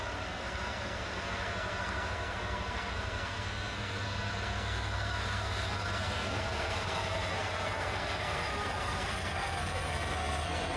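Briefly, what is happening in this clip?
Class 66 diesel locomotive running light engine, its two-stroke V12 diesel engine running with a steady low rumble and a faint high whine.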